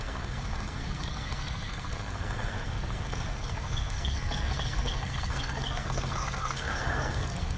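A buzz bait being reeled across the water's surface: a faint, steady churning gurgle with fast, light clicking.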